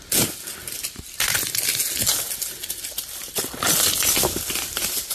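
Rustling and crackling in dry leaves and brush, coming in several bursts with the loudest about one and a half seconds in. The hiker takes it for a large unseen animal moving through the undergrowth.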